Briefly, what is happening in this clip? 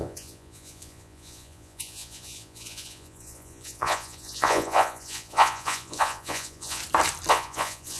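Wooden spoon stirring sticky, cheese-coated instant noodles in a frying pan: soft wet squelching and scraping.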